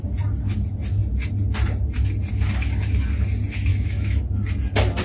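A steady low hum with scattered light clicks and knocks over it.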